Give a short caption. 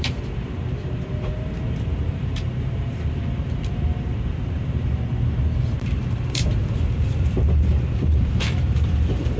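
Shinkansen bullet train running, heard inside the passenger car: a steady low rumble.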